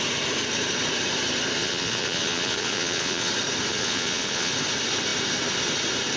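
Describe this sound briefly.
Motorised corn sheller running steadily under load, shelling and husking maize cobs as they are fed in.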